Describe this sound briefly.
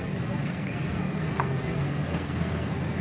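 Dry red dirt being crumbled by hand and poured back into a plastic basin, giving scattered soft crackles and ticks.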